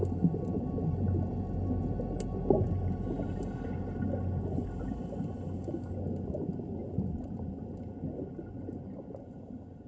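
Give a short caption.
Underwater reef ambience.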